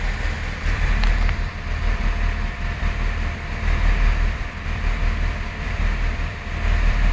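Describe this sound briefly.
Train running, heard from inside the passenger carriage.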